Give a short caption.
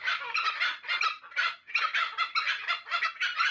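Green junglefowl calling in the breeding season.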